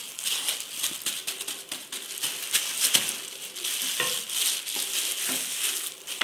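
Disposable plastic gloves crinkling as hands press a ball of dough flat and roll it out with a wooden rolling pin on a plastic cutting board: a dense run of small crackles and light taps.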